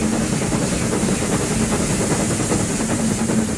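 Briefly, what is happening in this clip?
Steam locomotive hauling coaches, its exhaust beats growing steadily louder as it comes nearer.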